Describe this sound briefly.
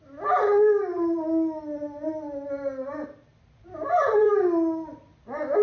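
Great Pyrenees dog howling, a dozen or so drawn-out howls with short breaths between. Each howl starts high and slides down in pitch, and the later ones come quicker, shorter and more wavering.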